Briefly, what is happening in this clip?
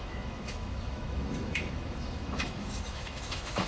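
Steady low outdoor rumble picked up by a phone's microphone.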